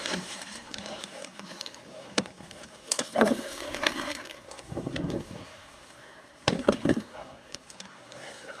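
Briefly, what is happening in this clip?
Loose field stones being lifted and set back onto a dry stone wall by hand: a few sharp knocks of stone on stone.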